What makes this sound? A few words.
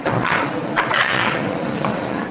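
mouse click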